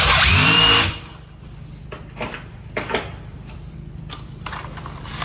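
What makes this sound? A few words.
drill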